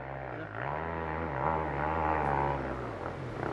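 Dirt bike engine running hard under load on a steep hill climb, its pitch dipping and rising, then dying about two and a half seconds in as the bike stalls.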